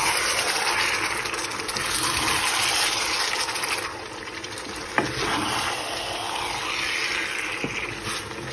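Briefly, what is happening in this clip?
Raw chicken pieces being stirred into a wet onion masala in a frying pan with a wooden spatula.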